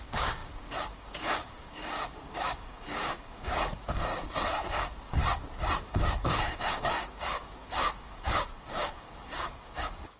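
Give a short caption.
Paintbrush rubbing over textured canvas.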